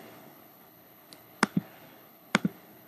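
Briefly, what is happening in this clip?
Computer mouse clicks and keyboard typing.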